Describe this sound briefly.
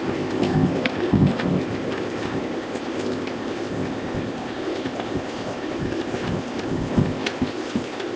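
Wind buffeting the microphone of a camera on a moving mountain bike, over a steady rumble of tyres rolling on the road, with faint scattered clicks.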